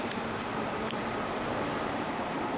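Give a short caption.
Steady background noise while waiting at a Schindler elevator.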